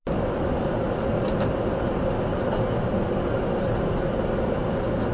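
Steady road and engine noise of a vehicle cruising at about 60 mph, heard from inside through the dash camera. It cuts in abruptly about a third of half a second in.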